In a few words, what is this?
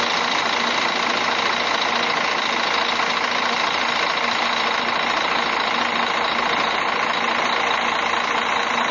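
bus engine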